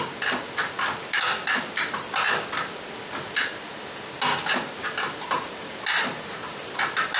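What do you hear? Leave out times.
A series of irregular clicks and taps, some in quick pairs or clusters, from a hand pressing and handling the front-panel buttons and switch of an old 14-inch Samsung CRT TV.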